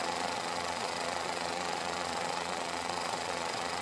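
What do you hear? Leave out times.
Film projector running steadily: a constant mechanical whir with a fast, even clatter.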